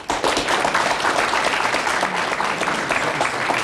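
Studio audience applauding: many hands clapping in a dense, steady patter that starts abruptly, in response to a correct answer.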